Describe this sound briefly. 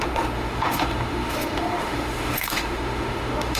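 Hand-tightened white plastic threaded ring of a KitchenAid meat grinder attachment being screwed onto the grinder housing: scattered sharp clicks and short scrapes of plastic threads and parts as it is turned. The ring is seating the food mill's strainer shaft so its spring is fully compressed.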